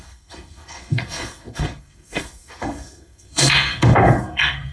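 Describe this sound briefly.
Pool shot.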